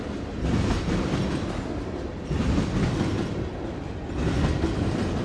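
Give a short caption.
Freight cars of a mixed manifest train rolling past close by.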